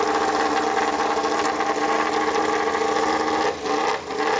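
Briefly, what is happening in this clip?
Yamaha YZR-M1 MotoGP bike's crossplane inline-four engine, just started with an external starter, running at a steady fast idle.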